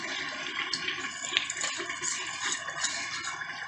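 Wet rice being scraped by hand out of a bowl into a pressure cooker of chicken gravy. It drops into the liquid with a soft, wet patter and a few small clicks.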